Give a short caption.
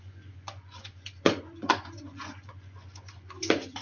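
Plastic measuring cup knocking against a plastic mesh sieve as flour is tipped in: a run of light clicks and taps.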